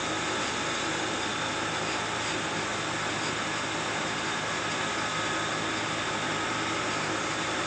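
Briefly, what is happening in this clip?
Stone flour mill (atta chakki) grinding, belt-driven from a Massey Ferguson 240 tractor: a steady, dense machine din of the mill, spinning pulleys and belts and the tractor's diesel engine, with a constant thin whine on top.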